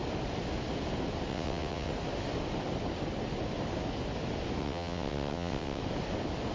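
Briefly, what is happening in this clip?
Steady rush of airflow over a Schweizer 2-33 glider's wing and a wing-mounted action camera in flight, heard as loud, even wind noise on the microphone with no engine.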